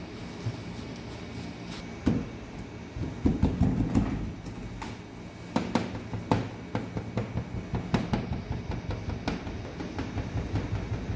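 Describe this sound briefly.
A metal bench scraper knocks against a stainless steel table as it cuts notches into a rope of dough.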